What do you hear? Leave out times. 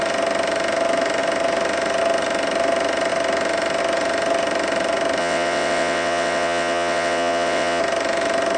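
Super 8 film projector running: a steady mechanical whirr and clatter with a constant hum.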